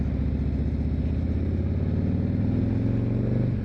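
Harley-Davidson Street Glide's Milwaukee-Eight V-twin engine running under way, its pitch rising slowly through the second half and then dropping near the end.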